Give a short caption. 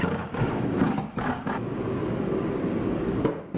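A propane forced-air heater running steadily with a loud hum.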